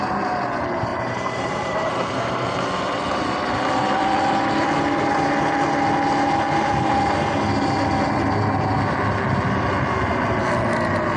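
Electric dirt bike's motor whining while riding, the whine gliding up and down in pitch with speed over tyre and wind noise; the pitch falls near the end as the bike slows.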